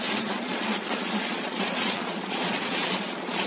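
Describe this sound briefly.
A pan of milk tea with ginger simmering on a gas stove burner: a steady hiss with bubbling and clinks of pots and utensils.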